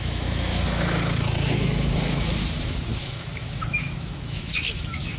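A motor vehicle passing by: a low engine rumble and road noise that swell to a peak about one and a half seconds in, then fade away.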